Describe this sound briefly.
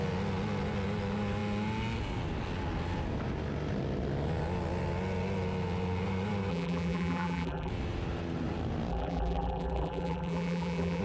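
450cc outlaw kart engine, a single-cylinder four-stroke, heard onboard as it races.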